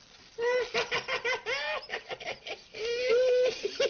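High-pitched laughter in quick, choppy bursts, starting about half a second in.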